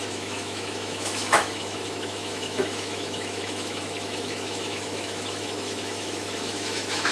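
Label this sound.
washing machine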